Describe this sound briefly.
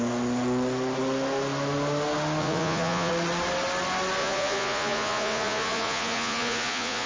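Turbocharged Honda F20B four-cylinder running a full-throttle pull on a chassis dyno.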